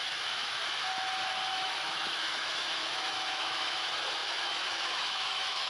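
Jet engines of an Airbus A330 airliner running on the runway, a steady rushing whine with a faint tone that comes and goes, slowly growing louder.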